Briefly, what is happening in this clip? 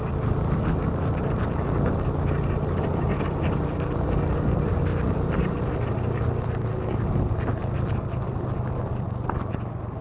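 Motorbike engine running at a steady road speed under loud wind and rain noise rushing over the microphone, with scattered small ticks.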